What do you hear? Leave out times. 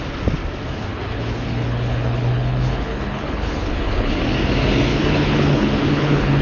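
Road traffic passing along the street.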